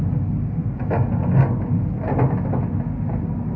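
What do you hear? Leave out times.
Sumitomo hydraulic crawler excavator's diesel engine running steadily.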